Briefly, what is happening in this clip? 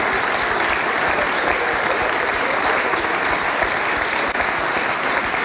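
A large theatre audience applauding steadily.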